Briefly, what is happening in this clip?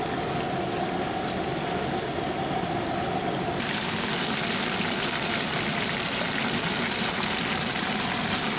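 Chicken deep-frying in a large cast-iron pot of oil: a steady sizzle.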